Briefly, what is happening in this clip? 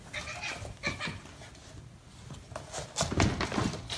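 Two house cats, a tabby and a calico, fighting.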